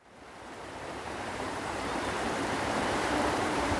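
Steady rushing of a flowing river, fading in slowly from silence and growing louder, with a faint low held tone coming in near the end.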